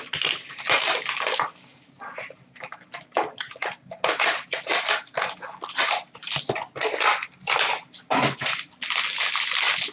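Hockey card box and pack opened by hand: cardboard tearing and a foil pack wrapper being ripped and crinkled, in quick irregular bursts of rustling and crackling.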